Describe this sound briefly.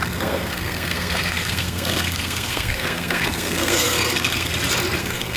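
Minn Kota Endura 30 lb electric trolling motor running with a steady low hum, pushing the kayak along, with a soft hiss of water against the hull.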